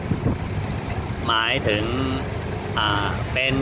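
A man speaking Thai in two short phrases with pauses between them, over a steady low rumble of background noise.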